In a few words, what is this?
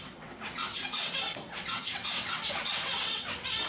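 dog chewing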